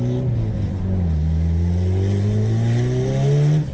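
Turbocharged Honda B-series four-cylinder engine accelerating, heard from inside the cabin: the revs dip about a second in, then climb steadily for over two seconds before cutting off sharply near the end.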